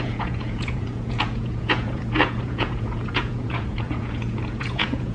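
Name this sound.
eating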